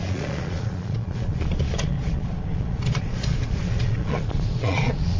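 Steady low rumble of a car heard from inside its cabin, with a sharp click a little past two and a half seconds in and a loud, brief noisy burst about four and a half seconds in, followed by a smaller one.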